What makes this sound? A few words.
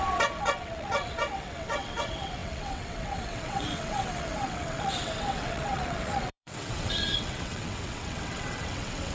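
siren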